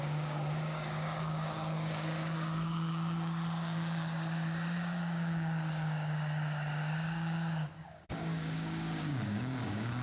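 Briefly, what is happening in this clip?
Dodge Ram pickup's Cummins turbo-diesel running flat out under load while pulling a weight sled, a steady high-revving drone.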